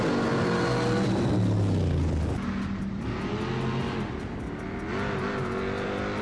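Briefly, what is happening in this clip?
Drag race cars' engines at full throttle, rising in pitch.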